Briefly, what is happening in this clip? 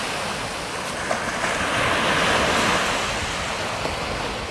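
Sea surf breaking and washing up the shore, swelling and easing with each wave.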